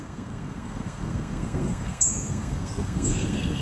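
Birds chirping in short, high, falling notes over a steady low rumble of outdoor ambience; the loudest chirp comes about two seconds in.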